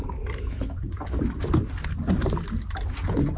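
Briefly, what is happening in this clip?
Steady low rumble with water noise and scattered knocks and clicks aboard a drifting fishing boat.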